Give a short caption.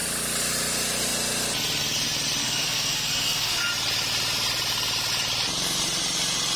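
Sawmill band saw (Bandsaw 36) running and cutting randu (kapok) logs into boards: a loud, steady whir of motor and blade.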